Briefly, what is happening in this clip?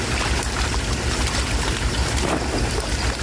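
Fish splashing and flapping in shallow water.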